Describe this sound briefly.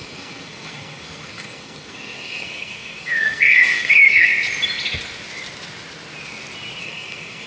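Wild birds calling over a quiet outdoor background.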